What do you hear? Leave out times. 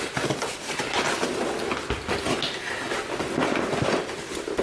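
A cardboard graphics-card box being handled and opened: its printed outer sleeve scraping as it slides off the plain inner box, with scattered taps and knocks.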